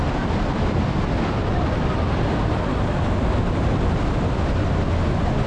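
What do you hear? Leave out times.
Loud, steady rush of water from the Mardi Khola river.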